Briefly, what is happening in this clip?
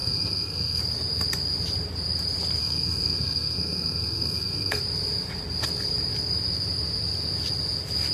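A cricket chirping indoors as a steady, high-pitched trill that breaks off briefly a few times. There are a few faint clicks of trading cards being handled.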